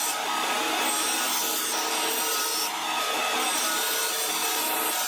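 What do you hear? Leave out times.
Steel knife blade ground on a spinning belt-driven grinding wheel: a steady grinding hiss over the hum of the running wheel, with the rasp growing stronger in passes as the blade is pressed back on.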